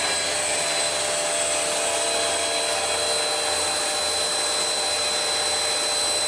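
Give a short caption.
Panhans sliding table panel saw running with nothing being cut, a steady whine over a dense hum.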